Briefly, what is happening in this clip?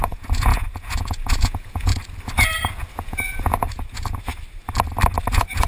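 Mountain bike rattling and knocking over rock steps and loose stone on a steep descent, with a steady low wind rumble on the handlebar camera's mic.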